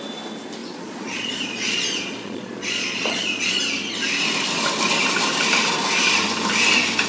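Parrots squawking and screeching in a noisy chorus, many calls overlapping, starting about half a second in.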